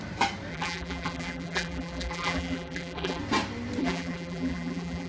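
Sharp metal clinks and taps of a steel spatula against a flat iron griddle (tawa) where an egg paratha is frying, about eight at irregular intervals, over a steady low hum.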